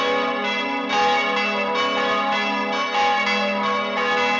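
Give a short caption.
Church bells ringing in a full peal.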